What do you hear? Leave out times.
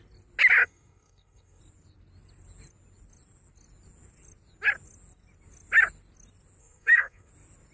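Female grey francolin calling.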